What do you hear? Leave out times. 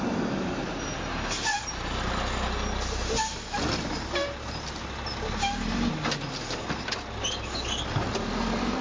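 Mack LE garbage truck's diesel engine running, revving up and down several times as the automated side-loader arm grabs a recycling cart, lifts it to dump and sets it down. An air brake hisses and the cart and arm clank early on.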